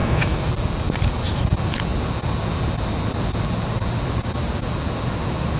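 Cicada singing: a steady, high-pitched buzz that holds without a break, with a few faint clicks in the first two seconds.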